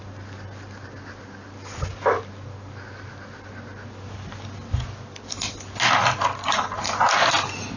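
Fineliner pen strokes scratching across paper, starting about five seconds in, with a sharp click among them, as horizontal lines are drawn on a sheet.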